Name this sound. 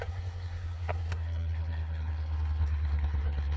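freight train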